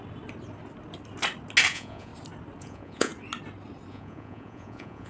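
A few short, sharp clicks and taps of cooked river snail shells being handled as the meat is picked out with a toothpick.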